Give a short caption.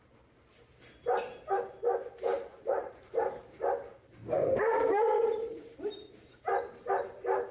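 Dogs play-barking during a rough romp: single barks and quick runs of several barks.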